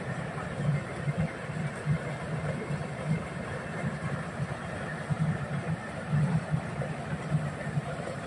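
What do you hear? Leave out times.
Diesel-powered mobile corn sheller running steadily, its engine and threshing drum stripping kernels from the cobs fed into the hopper.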